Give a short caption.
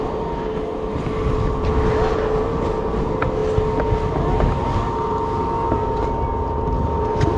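Skis sliding over snow with wind on the camera's microphone, and a faint steady two-tone hum underneath.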